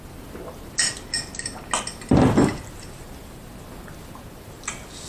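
A drinking glass clinking a few times in quick succession, then a loud, heavy knock about two seconds in, with a couple more light clinks near the end.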